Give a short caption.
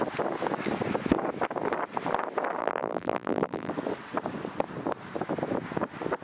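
Wind blowing across the camera's built-in microphone: a steady, rough, crackling noise that covers everything else.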